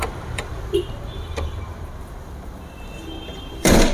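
The steel bonnet of a 2000 Toyota G Corolla is lowered and slams shut with one loud bang near the end. A few faint clicks come before it as the bonnet is handled.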